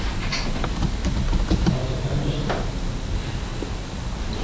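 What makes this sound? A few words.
computer mouse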